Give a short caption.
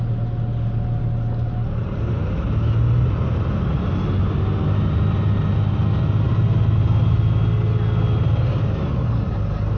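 Idling MAN NL 263 city bus with the small MAN D08 diesel engine, running steadily with a low, even hum.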